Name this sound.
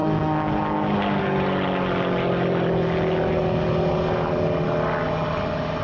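propeller airplane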